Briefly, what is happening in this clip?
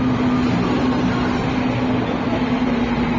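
Scania K380 coach's diesel engine running as the bus pulls away at low speed, a steady engine note that slowly fades as it moves off.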